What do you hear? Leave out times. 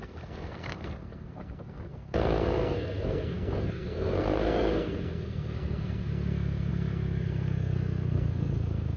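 Motorcycle engine sound heard from a Honda PCX 150 scooter while it is ridden, with wind noise; the engine pitch rises and falls with the throttle.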